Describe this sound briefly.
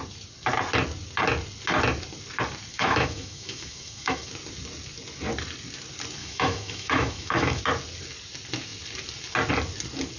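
Metal spoon stirring soft white cheese in a frying pan, giving many irregular sharp clinks against the pan. Under them is a faint sizzle as the cheese melts and its whey bubbles out.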